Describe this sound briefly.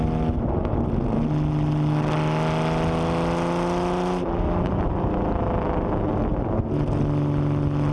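Jaguar straight-six engine of an HW Alta-Jaguar racing car at full race pace, heard from the cockpit.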